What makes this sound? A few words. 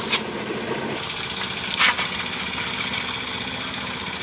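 engine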